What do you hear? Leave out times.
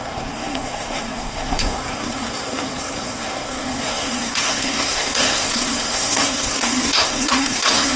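Swordfish steak and sliced shallots sizzling in hot oil in a frying pan: a quiet steady sizzle.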